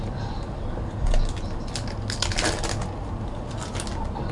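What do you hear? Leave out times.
Plastic wrapping on trading card packs being torn open and crinkled by hand. The sound comes in irregular short bursts of quiet rustling throughout.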